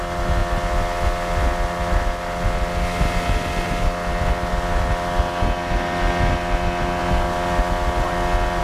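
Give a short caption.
A boat's outboard motor running at a steady high speed.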